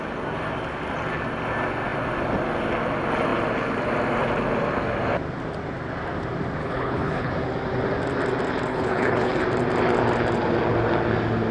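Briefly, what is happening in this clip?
AW159 Wildcat helicopters' turbine engines and rotors sounding steadily as the helicopters fly a display pass.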